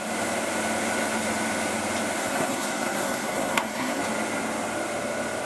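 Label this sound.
disc sander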